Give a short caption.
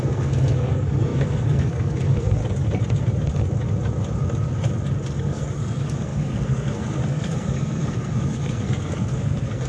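Battery-electric 7¼-inch gauge locomotive running along its track: a steady, heavy rumble of the wheels on the rails and the drive, with small scattered clicks.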